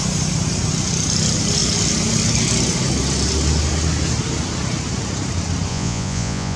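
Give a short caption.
Steady outdoor background noise.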